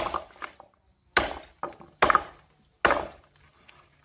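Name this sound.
chopping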